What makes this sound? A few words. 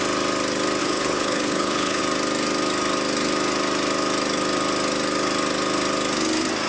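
small engine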